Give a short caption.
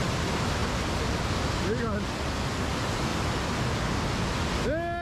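Loud, steady rushing of whitewater churning in a waterfall's plunge pool.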